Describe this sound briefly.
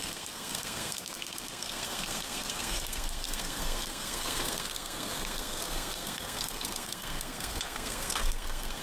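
Dumplings frying in oil in a nonstick pan: a steady crackling sizzle, with now and then a tap of chopsticks as they are turned.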